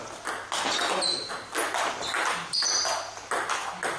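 Table tennis rally: the ball clicking back and forth off paddles and table in a quick irregular string of sharp knocks, with more ball clicks from other tables in the hall. Two short high squeaks come in about a second in and again near three seconds.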